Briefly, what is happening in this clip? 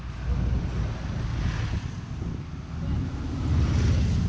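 Ride noise from inside an open-sided shuttle cart moving along a town street: the cart running, with the steady low noise of wind and road and passing traffic.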